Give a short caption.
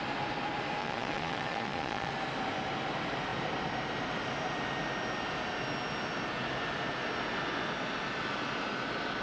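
The four Pratt & Whitney F117 turbofans of a CC-177 (C-17) Globemaster III running at low taxi power: a steady, loud jet whine.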